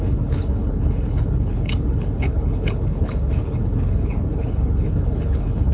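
A person biting into a soft Spam and egg biscuit and chewing it, with faint, irregular wet clicks of chewing.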